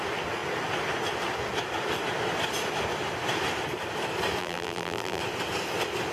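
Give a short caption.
R62A subway train of the 1 line running into an elevated station on steel viaduct track.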